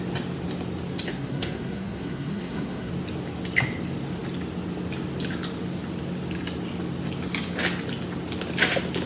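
Close-miked eating of crab legs: wet chewing and sucking on the meat, with scattered sharp clicks and crackles as the shells are picked apart, more of them near the end. A faint steady low hum runs underneath.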